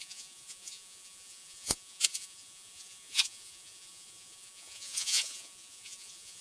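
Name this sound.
metal parts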